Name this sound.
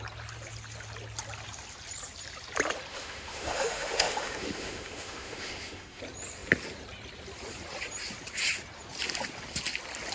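river water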